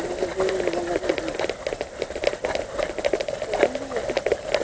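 Footsteps of people walking on a muddy track, a scatter of soft clicks and scuffs, over a faint steady hum; a faint wavering voice-like tone sounds in the first second and a half.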